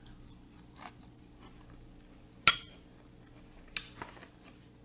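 A person chewing a mouthful of garden salad close to the microphone, with soft crunches now and then. One sharp click comes about two and a half seconds in, over a steady low hum.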